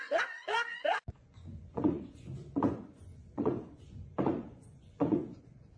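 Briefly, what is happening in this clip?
A person laughing in quick, falling bursts, cut off suddenly.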